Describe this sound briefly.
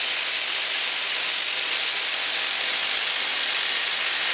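Five oxy-fuel torches of a CNC flame-cutting machine cutting thick steel plate, giving a steady, loud hiss of the cutting jets.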